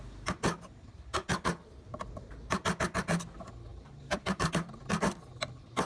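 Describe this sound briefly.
Wooden mallet driving a carving chisel into wood in quick bursts of several sharp taps, with short pauses between bursts.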